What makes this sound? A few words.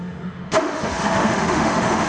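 mower engine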